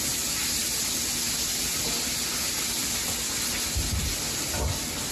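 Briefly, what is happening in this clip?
Bacon sizzling steadily in a cast iron skillet, with four knocks of a knife cutting an onion on a wooden cutting board.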